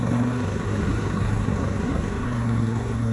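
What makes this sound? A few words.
ATV engine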